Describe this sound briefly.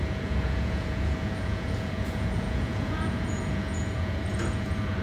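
Steady low rumble of background noise with a faint constant hum running under it, and a few faint high ticks.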